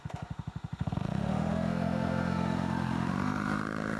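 A 2006 Honda Ruckus scooter's 49 cc four-stroke single, with a loud exhaust, putters at idle in even pulses. About a second in it revs up as the scooter pulls away, and its pitch climbs in two steps as it gathers speed.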